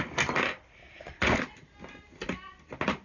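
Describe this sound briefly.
Loose plastic LEGO bricks clicking and clattering as they are handled and knocked about: a string of sharp, irregular knocks.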